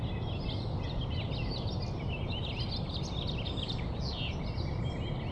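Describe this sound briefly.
Rainforest ambience: a continuous, dense chorus of chirping bird calls over a low steady hum.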